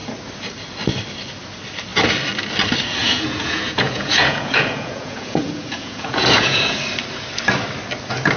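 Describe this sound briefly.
A wire hamster cage being handled: irregular clicks and knocks on the metal bars and wooden platform, with short bursts of rustling, as a hand puts a corn cob inside.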